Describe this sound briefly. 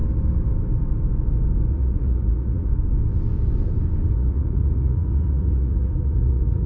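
Munich tram running between stops, heard from inside the car.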